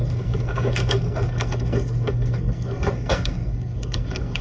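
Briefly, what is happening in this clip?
Irregular light clicks and taps of plastic as flat ribbon cables and connectors are handled and pressed into place inside an opened Canon Pixma MG6820 printer, over a steady low hum.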